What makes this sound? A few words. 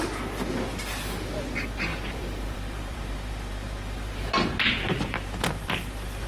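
applause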